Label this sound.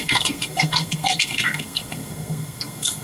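clicks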